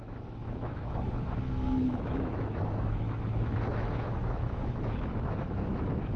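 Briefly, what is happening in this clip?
Yamaha motor scooter's engine running as it rides along the road, with wind buffeting the microphone.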